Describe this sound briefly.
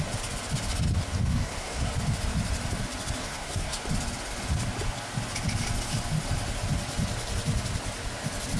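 Hand sanding: a sanding block rubbed back and forth over the plastic horn plate of a helmet, a steady high hiss of rubbing strokes with occasional light knocks from handling the piece.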